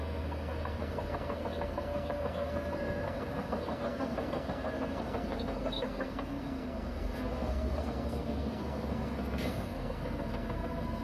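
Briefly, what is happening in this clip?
Heavy diesel engines of a Shantui DH17 C2 bulldozer and Shacman 10-wheel dump trucks running steadily as they work.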